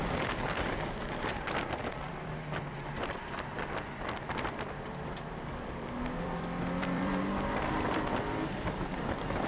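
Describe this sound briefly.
Nissan 350Z's 3.5-litre V6 heard from inside the cabin under hard driving, its pitch climbing again and again and dropping back between pulls. Sharp thumps and rattles come throughout.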